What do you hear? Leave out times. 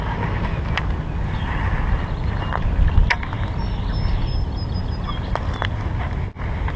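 A largemouth bass splashing back into the water as it is released.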